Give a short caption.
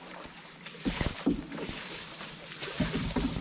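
Branches and twigs scrape, snap and knock against a wooden canoe as it is hauled by hand through dense swamp vegetation.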